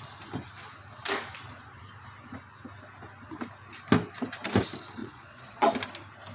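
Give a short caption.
Irregular small clicks, taps and rustles from wires and plastic wire connectors being handled and fitted on an air cooler's control circuit board.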